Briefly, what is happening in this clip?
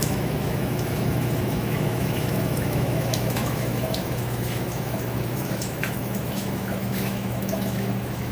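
Water dripping, with scattered irregular drips, over a steady low hum, beside an overflowing sewage ejector basin.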